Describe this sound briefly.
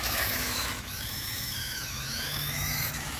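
Battery-powered 1/8-scale RC go-kart with a brushed electric motor running on AA batteries, its motor and gears whining in pitch glides that rise and fall as it speeds up and slows. It comes and goes in several louder passes.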